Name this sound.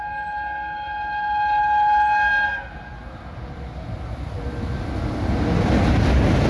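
freight train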